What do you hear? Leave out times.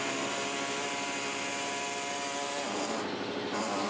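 Handheld power tool running and cutting into the cast-iron cooling fins of a Briggs & Stratton engine cylinder, its motor pitch wavering as it loads up in the cut.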